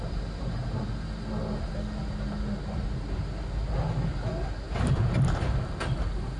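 Inside a Melbourne E-class tram running at speed: a steady rumble of wheels on rail with a low, steady hum. From about four and a half seconds in, a run of sharp knocks and a louder rumble come in.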